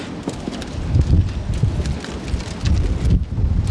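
Wind buffeting the microphone, with irregular low rumbling gusts from about a second in, over scattered light clicks.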